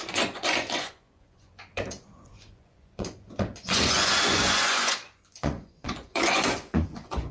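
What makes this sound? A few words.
power drill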